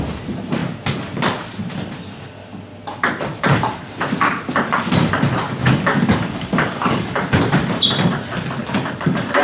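Table tennis ball clicking back and forth off bats and table in a doubles rally: a few scattered clicks at first, then a quick, steady run of clicks from about a third of the way in until near the end.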